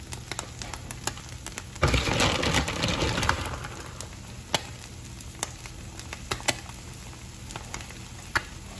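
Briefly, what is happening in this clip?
Goose egg frying in oil in a nonstick skillet: a steady sizzle with scattered crackles and pops.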